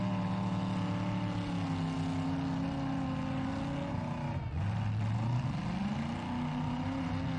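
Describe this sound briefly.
Demolition derby car engines revving hard, their pitch climbing and dropping over and over, with several engines overlapping.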